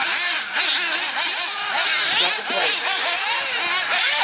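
Several 1/8-scale nitro RC buggies racing, their small engines buzzing at high pitch in overlapping revs that rise and fall as they accelerate and brake around the track.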